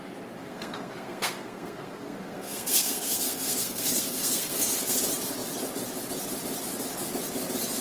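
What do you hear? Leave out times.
A steel knife blade being stroked back and forth on a wet whetstone, a gritty repeated scraping rasp.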